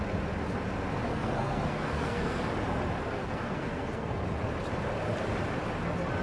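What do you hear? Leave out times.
City street traffic at an intersection, with vehicle engines running throughout.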